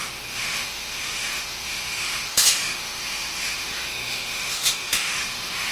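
Corded electric hair clippers buzzing steadily as they are run close over a shaved scalp, taking off the last stubble. Three sharp clicks cut through: one about two and a half seconds in and two close together near the end.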